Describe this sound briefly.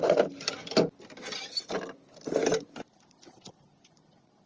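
Scattered handling sounds of food and objects on a table: short clicks and rustles.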